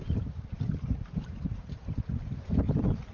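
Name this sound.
wind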